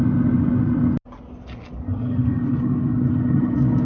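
Steady mechanical hum with one strong steady tone over a low rumble. It cuts out abruptly about a second in, returns faintly, and is back at full level about a second later.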